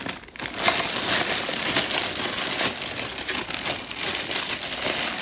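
Clear plastic packaging bag crinkling and rustling as a plug-in outlet extender is worked out of it by hand.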